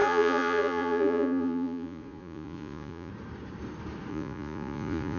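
Diesel locomotive horn sounding one long, steady blast that cuts off about two seconds in. It is followed by the rumble of the locomotive and its coaches rolling past.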